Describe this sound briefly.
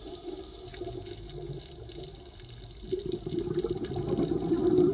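Underwater rush and gurgle of a scuba diver's exhaled bubbles from the regulator.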